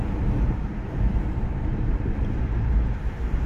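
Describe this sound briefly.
Car driving at road speed, heard from inside the cabin: a steady low rumble of tyre and engine noise.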